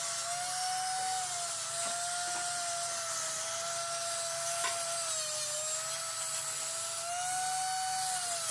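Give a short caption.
Die grinder with a mounted abrasive stone, starting up and whining at high speed while it grinds the steel piston of a hydraulic breaker turning in a lathe.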